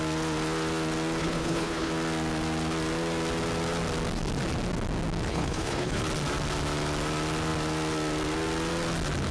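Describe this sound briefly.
Speedway motorcycle engine running hard, heard close up from a camera on the bike.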